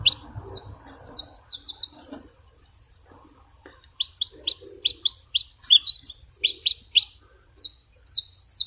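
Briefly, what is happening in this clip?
Newly hatched chicken chick peeping.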